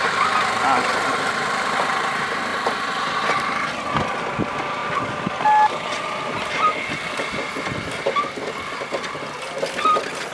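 Road traffic heard from a moving cycle rickshaw: a steady mix of vehicle noise, with a short beep about five and a half seconds in.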